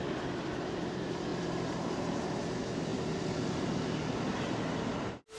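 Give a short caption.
Steady rush of wind and road noise on a scooter-mounted camera while riding.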